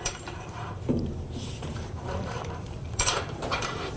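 Fall-protection lanyard hardware and webbing being handled and lowered at the door sill: scattered light metallic clicks and clinks with some rubbing, with a quick cluster of clicks a little past three seconds in.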